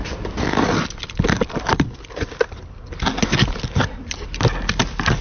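Packaging being handled and opened by hand: a plastic mailer and a cardboard box rustle, scrape and crackle, with a string of sharp irregular clicks and taps.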